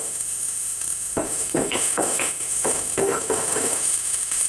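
Chopped onion sizzling in hot oil in a frying pan, with a steady hiss. From about one and a half seconds in, a wooden spatula stirs it, giving a series of short scrapes and taps against the pan.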